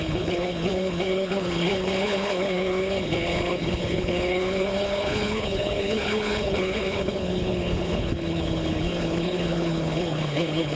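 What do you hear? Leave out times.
Racing kart's two-stroke engine at full racing speed, heard from onboard: its pitch falls as the driver lifts for corners and rises as he accelerates out.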